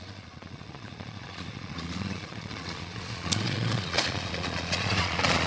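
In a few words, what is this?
motorcycle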